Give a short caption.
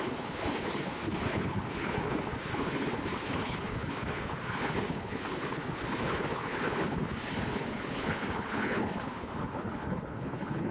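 Sapsan (EVS1, Siemens Velaro RUS) high-speed electric train passing close by at speed.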